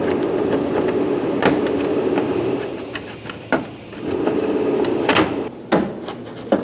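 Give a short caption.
Plastic push clips being pried out of the top of a car grille with clip removal pliers: a scatter of sharp clicks and snaps, some in quick runs, others spaced out. A steady low hum comes and goes in several stretches between them.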